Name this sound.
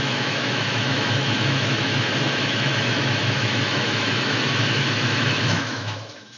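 lathe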